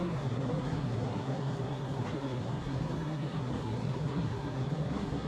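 Toshiba double-door refrigerator running with a steady whir, now cooling properly after its blocked defrost drain was cleared. A faint tick comes about two seconds in.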